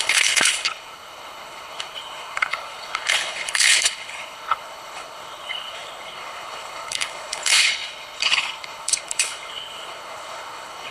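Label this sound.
campfire sticks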